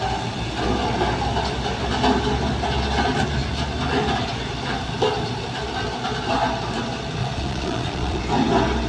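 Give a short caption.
Single-drum road roller's diesel engine running as it drives over and compacts loose fill: a steady low rumble with occasional sharper knocks.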